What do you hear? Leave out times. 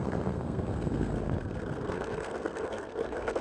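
Steady low rumbling noise on the microphone of the camera mounted on the landed RC T-28 model plane.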